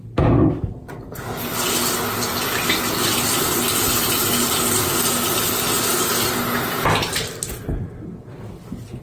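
Bathroom sink faucet running steadily for about six seconds while the face is washed, then shut off. A sharp click comes just before the water starts.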